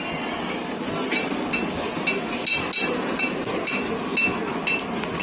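Hand hammer striking hot iron on an anvil: short ringing metallic clinks, about two a second at an uneven pace.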